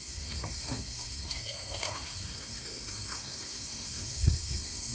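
Water poured from a plastic bottle into a stainless steel mug, trickling as the cup fills, over a steady high hiss of insects.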